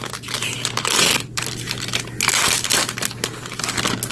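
Foil wrapper of a Pokémon card booster pack being torn open and crinkled by hand, in several short bursts, the loudest about two and a half seconds in.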